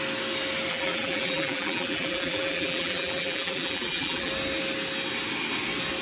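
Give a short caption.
Mini shop vac switched on.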